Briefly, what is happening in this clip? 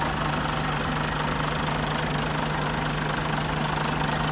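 Nissan inline six-cylinder diesel engine running steadily.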